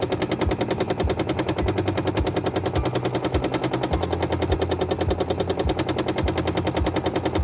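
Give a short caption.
Domestic sewing machine stitching with a hopping foot during free-motion quilting.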